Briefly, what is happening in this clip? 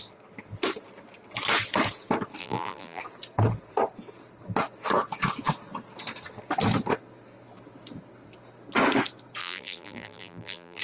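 Trading-card packaging being handled: a string of sharp clicks and knocks from a card box being opened.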